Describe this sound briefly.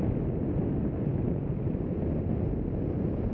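Airflow buffeting the microphone of a paraglider's camera in flight: loud, steady wind rumble.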